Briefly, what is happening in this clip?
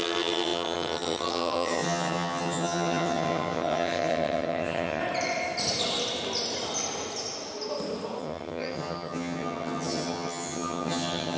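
Live basketball game in an echoing sports hall: a ball bouncing on the wooden court, with voices calling out.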